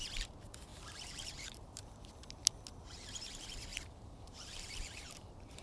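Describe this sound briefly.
Irregular rustling and scraping close to the microphone, with a few sharp clicks, over a low steady rumble: an angler handling his rod, reel and gear.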